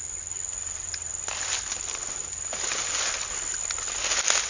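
Steady, high-pitched insect buzz. From about one and a half seconds in, there is the rustle of grass and brush being pushed through on foot, with one sharp click near the end.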